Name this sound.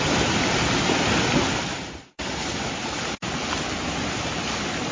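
river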